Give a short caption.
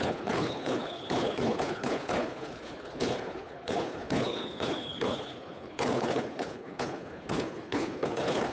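Fireworks going off in rapid, continuous bangs and crackles, many bursts overlapping.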